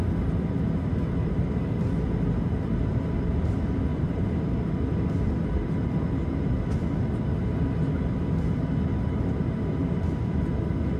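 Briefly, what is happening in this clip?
Jet airliner cabin noise heard from a passenger seat: the steady, even drone of the engines and the airflow, deepest in the low range, with faint steady tones above it.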